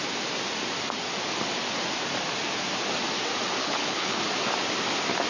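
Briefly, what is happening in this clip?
The Gollinger Waterfall rushing, a steady hiss of falling water.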